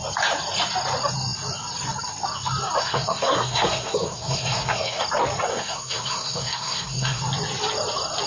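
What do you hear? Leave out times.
A flock of caged white ready-to-lay pullets giving short calls and clucks, several calls spread through, with scattered small clicks and taps.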